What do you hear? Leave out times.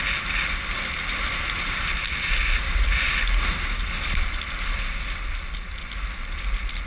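Steady hiss of snow under a skier or snowboarder gliding down a packed snow track, with low wind rumble buffeting the action camera's microphone.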